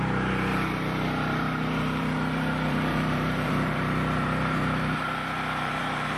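Portable gasoline generator running loud and steady while carrying the house's electrical load. Its note changes about five seconds in, as it is being shut off.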